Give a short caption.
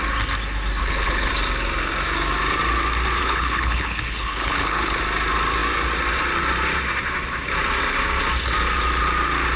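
A go-kart's small petrol engine running hard through a lap, heard from the driver's seat.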